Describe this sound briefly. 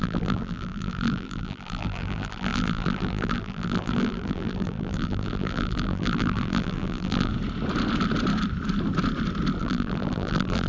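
Mountain bike descending a dirt singletrack fast: wind buffeting the camera microphone over tyre rumble on the trail, with frequent rattles and knocks from the bike over bumps and a steady high buzz.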